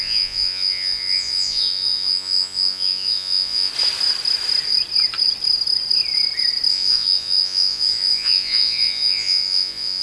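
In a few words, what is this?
insect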